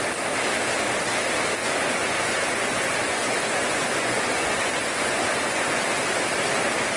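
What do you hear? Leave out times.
Steady rain falling on a wet paved courtyard, splashing on the paving, with no change in strength.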